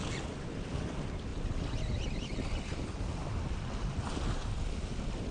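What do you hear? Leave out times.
Strong wind buffeting the microphone, a loud, steady rumble, with waves breaking and washing against the granite jetty rocks.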